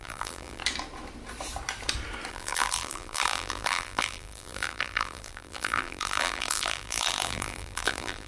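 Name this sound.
airsoft gun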